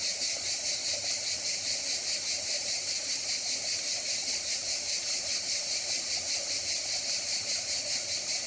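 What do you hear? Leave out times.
Steady, high-pitched chirring of an insect chorus with a fast, even pulse.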